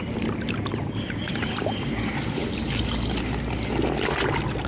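Wet jute sacking squelched and sloshed by hand in a bucket of cement slurry: watery splashing and dripping, louder about four seconds in.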